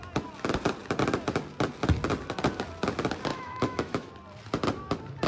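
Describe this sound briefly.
Aerial fireworks display: a dense, continuous crackle of bursting shells and firecrackers.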